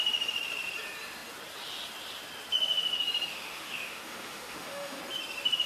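A high, rapidly pulsed trilling call, three times about three seconds apart, each about a second long and falling slightly in pitch, over faint outdoor background noise.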